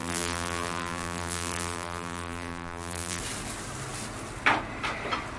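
Plastic-gloved fingers rubbing over the skin of a heel: a faint rustle over a steady low hum, with three quick clicks about four seconds in.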